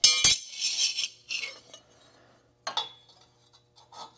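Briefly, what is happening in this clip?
Steel tubing and fixturing clanking and clinking as a tube cross member is set on a truck's rear frame.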